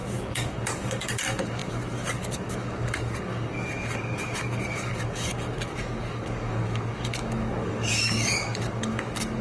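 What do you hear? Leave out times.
Heavy-weight paper being folded and creased by hand.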